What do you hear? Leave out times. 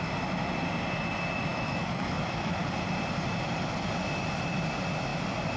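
American Eagle Embraer ERJ-145 regional jet's turbofan engines running on the runway, with a steady high whine over the roar.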